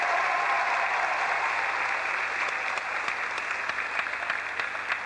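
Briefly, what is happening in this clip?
Audience applauding, a dense patter of many hands clapping that slowly dies away.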